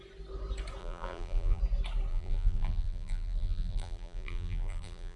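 Scattered, irregularly spaced clicks of a computer mouse and keyboard over a faint steady hum.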